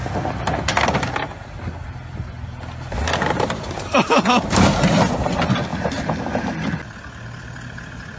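Jeep Wrangler's engine running and revving as it climbs onto a concrete barrier block, with sharp knocks against the concrete. Near the end the sound cuts abruptly to a quieter, steady engine.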